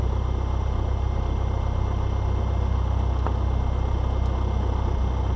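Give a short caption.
Cessna 172's engine idling steadily, heard from inside the cockpit.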